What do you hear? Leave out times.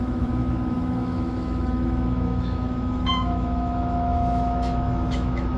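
Otis hydraulic elevator car in travel between floors, with a steady low hum and steady tones.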